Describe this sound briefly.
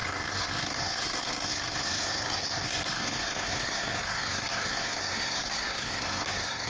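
Mamod model workshop running: steel lineshafts, pulleys and spring belts turning, driven by a Mamod live-steam engine. A steady whirring rattle.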